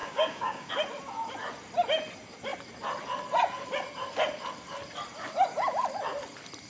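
Dogs barking in short, pitched yips and yelps, many in quick succession with brief pauses between runs.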